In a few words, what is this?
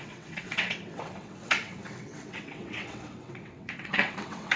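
plastic chair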